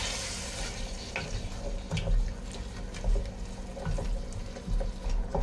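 Wooden spoon stirring crushed tomatoes and sautéed onion in a stainless steel pot, with scattered short scrapes and knocks of the spoon against the pot. A soft sizzle underneath thins out after about the first second.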